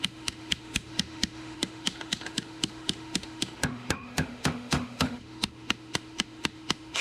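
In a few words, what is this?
angle grinder and hammer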